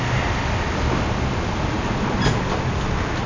The general ambiance of Lexington Avenue in Manhattan, NYC. Sound of cars, workers, and people walking by.